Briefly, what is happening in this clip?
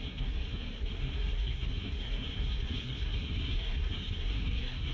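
Outboard motor idling with a steady hum over a low rumble and a steady hiss.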